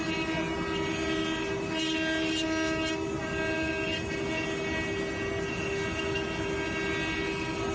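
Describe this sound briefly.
Multi-spindle (20-head) CNC wood router running: its many spindle motors whine together in a steady chord of several tones.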